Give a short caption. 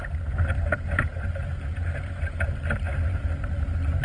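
Wind buffeting the microphone of a camera mounted on a small plywood sailboat, over water rushing and slapping along the hull as the boat sails fast through chop. Several louder splashes of water stand out from the steady rumble.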